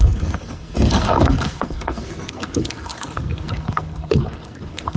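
A bass being released over the side of a fiberglass bass boat: a knock on the hull, then a brief splash and slosh of water about a second in, followed by a few sharp clicks and another knock against the boat.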